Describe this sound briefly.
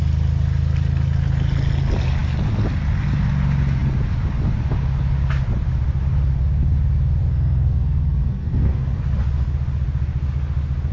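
Ford Bronco engine running at low revs on an off-road trail, a steady low rumble, with a few knocks and rattles from the vehicle going over rough ground.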